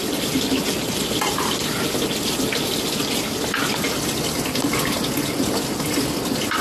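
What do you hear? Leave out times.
Water running steadily from a tap.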